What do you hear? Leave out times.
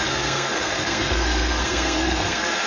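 Electric jigsaw cutting a wooden board in several bursts, stopping and starting a few times.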